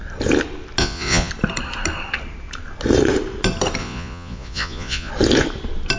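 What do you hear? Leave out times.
Close-up eating sounds: a metal spoon clinking and scraping against a glass bowl of borscht at irregular moments, between chewing and sipping from the spoon.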